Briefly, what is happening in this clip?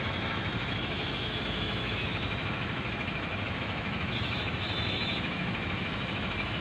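Steady noise of busy road traffic, the engines and tyres of passing vehicles including a bus.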